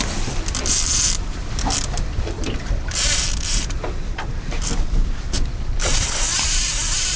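Wind buffeting the microphone on an open boat, with the mechanical clicking and buzzing of a fishing reel as a hooked chinook salmon fights on a bent rod.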